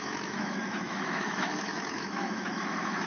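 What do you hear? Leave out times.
Powertrac Euro 60 tractor's diesel engine running hard under load as it drags a chained tree trunk through sand.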